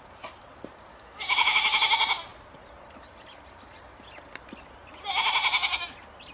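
Goat bleating twice: two loud, quavering calls of about a second each, the first about one and a half seconds in and the second near five and a half seconds in.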